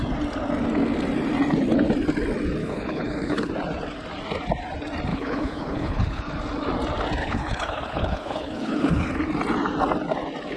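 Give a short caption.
Riding noise of a Giant Reign E+ e-mountain bike on a dirt and gravel trail: tyres rolling over the ground, frequent small knocks and rattles from the bike over bumps, and wind on the microphone. A steady hum from the Yamaha-based drive motor runs underneath, swelling and fading with the pedalling.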